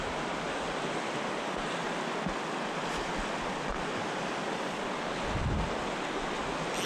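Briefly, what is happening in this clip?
Steady rushing of the Madison River's fast current past a rocky bank, an even wash of moving water, with a few brief low bumps.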